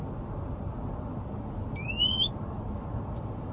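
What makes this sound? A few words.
songbird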